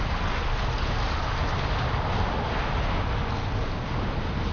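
Steady wind buffeting the camera microphone as a road bicycle is ridden, with an even hiss of tyres on a wet road.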